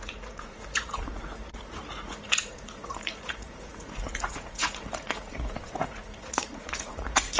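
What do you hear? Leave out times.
Eating: a metal spoon clinking and scraping against a ceramic plate of rice and stew in irregular sharp clicks, with chewing between mouthfuls.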